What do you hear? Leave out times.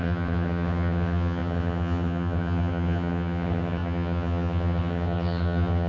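Steady low rumble of a large container ship's engines, heard from the shore as it comes into harbour.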